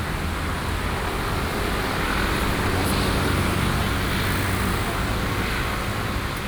Sec., Dunhua S. Rd., Da’an Dist., Taipei City - Waiting for the green light
Traffic Sound, Bird calls, Waiting for the green light, Separate island